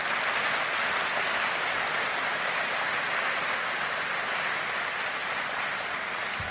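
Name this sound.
audience applause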